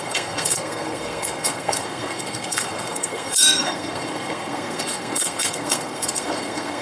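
Young blue tit pecking at seed in a stainless steel bowl: faint scattered clicks of beak on seed and metal. One sharp ringing ping from the steel bowl about three and a half seconds in.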